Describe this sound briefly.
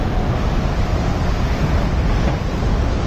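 Rhine Falls waterfall: a loud, steady rush of falling water heard up close, with wind buffeting the microphone.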